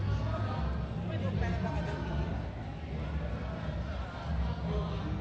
Carnival reharsal at the public market in Florianópolis, Brazil
Listining to the carnival warm up while buying some fresh squids.
Santa Catarina, Brasil